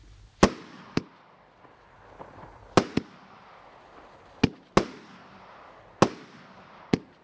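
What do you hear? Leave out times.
A 200-gram consumer firework cake firing its shots into the sky.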